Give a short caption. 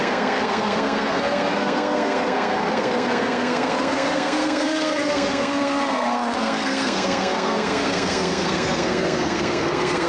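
Engines of a field of dirt-track stock cars running together at part throttle as they circle under caution, several pitches drifting up and down as the cars pass.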